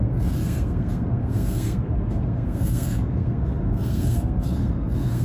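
Graphite pencil scratching across paper in a series of separate curved strokes drawn out from a centre point.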